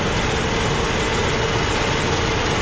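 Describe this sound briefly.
Case IH combine harvesting wheat.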